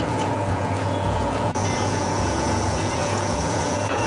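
A steel pan of green pea dal boiling on the stove: a steady low bubbling with a constant background hum, and a faint high whine joining a little before halfway.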